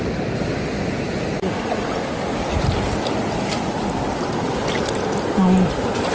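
Steady rush of shallow river water flowing, with a faint tap about three seconds in and a brief low hum near the end.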